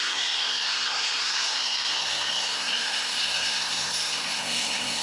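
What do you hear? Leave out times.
Angle grinder with a cutting disc running and cutting along a white window sill: a continuous motor whine that rises and falls in pitch as it works.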